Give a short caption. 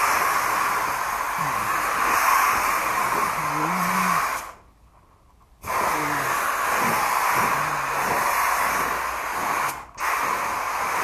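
Compressed-air suction-feed spray gun hissing steadily as it sprays paint.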